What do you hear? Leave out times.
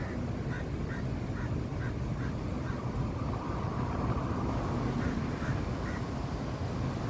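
Outdoor street ambience: a steady rumble and hiss of traffic.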